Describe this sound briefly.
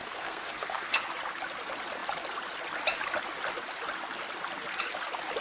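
Steady rush of a stream.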